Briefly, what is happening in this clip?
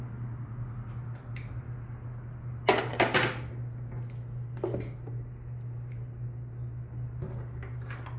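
Metal rifle-cleaning rod and cleaning kit being handled.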